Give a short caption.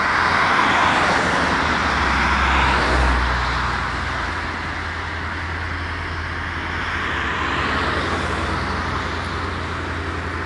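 Road traffic: a slow truck with a queue of cars behind it approaches and passes.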